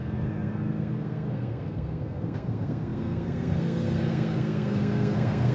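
Pickup truck's engine running steadily as the truck drives up the road toward the listener, growing louder as it approaches.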